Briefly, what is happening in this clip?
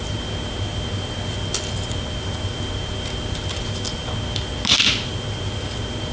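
Small scissors snipping through cardstock.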